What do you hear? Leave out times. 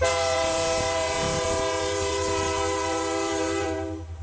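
Union Pacific diesel freight locomotive sounding its multi-tone horn: a long blast, a short blast and another long blast.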